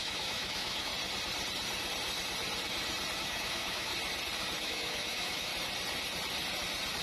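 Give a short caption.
Homemade band sawmill running steadily, its engine and band blade making a continuous, even drone with a strong high hiss.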